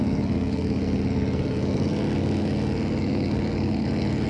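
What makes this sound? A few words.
race car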